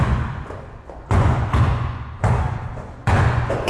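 Basketball dribbled hard on an indoor court: five bounces at uneven spacing, closer together near the end, each ringing briefly in the gym.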